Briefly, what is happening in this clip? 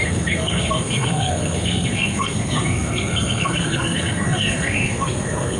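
Many birds chirping and calling together in short, quick phrases.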